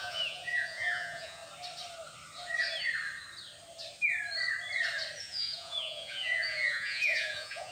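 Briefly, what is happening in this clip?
Many small birds chirping in a dense chorus: a constant run of short chirps that slide down in pitch, over a lower, steady chatter.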